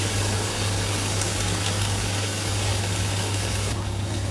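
Lavash-and-egg omelette sizzling gently in a non-stick frying pan on very low heat, a steady hiss that drops away about three and a half seconds in. A low steady hum runs underneath.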